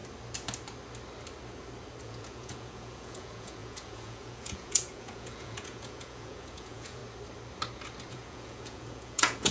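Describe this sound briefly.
Small metal clicks and rattles from a Nakamichi DR-2 cassette transport being handled and screwed together.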